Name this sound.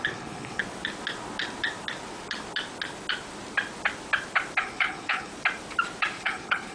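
cockatiel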